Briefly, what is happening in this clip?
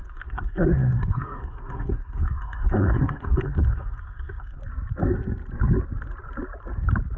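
Muffled underwater water noise: irregular sloshing and gurgling surges, heard through a camera held underwater while swimming.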